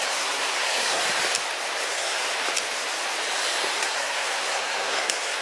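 Steady rushing of the East Lyn River flowing over rocks, with a few faint, irregular ticks over it.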